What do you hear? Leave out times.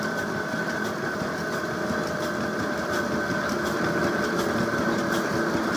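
Old stationary diesel engine with a large flywheel, running steadily while it drives a flour mill (chakki), with an even rhythm of sharp knocks.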